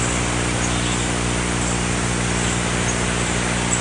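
Steady low hum and hiss of an old videotape recording, with a few faint, high, short chirps.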